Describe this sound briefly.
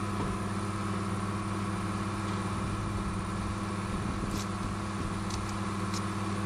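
A motor running steadily with a low, even hum that does not change, with a few light clicks over it.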